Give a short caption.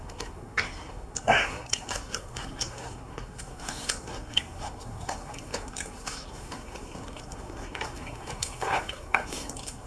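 Eating sounds of ginseng chicken soup: spoons clinking against the bowls, broth being slurped and chewing, with many small clicks and a few short louder slurps.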